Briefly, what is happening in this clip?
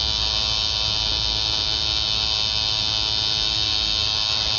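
Electric tattoo machine buzzing steadily as the needle works ink into the skin.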